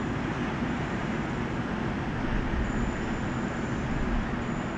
Köln West, freight train
freight train at night, station köln west. these trains can be heard all night in this area.